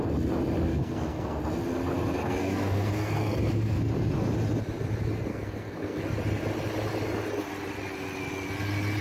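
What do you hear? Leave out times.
Quad bike (ATV) engine running at a steady pitch.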